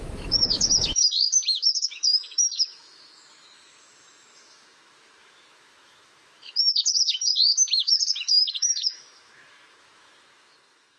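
European robin singing: two short phrases of high, fast, twittering warbles, one at the start and another after a gap of about four seconds. A steady low hiss under the first phrase cuts off suddenly about half a second in.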